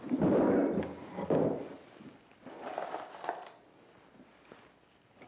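Solid-wood chair parts knocking and scraping together as the backrest board is fitted against the chair's back leg by hand, loudest in the first two seconds, then a few quieter knocks and a sharp click near the end.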